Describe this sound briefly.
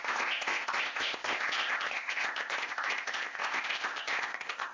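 Audience applauding.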